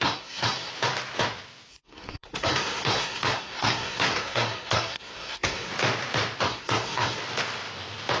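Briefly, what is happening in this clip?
Hammer blows on a tow ball used as a punch, driving it into holes cut in a sheet-steel strip to flare their edges.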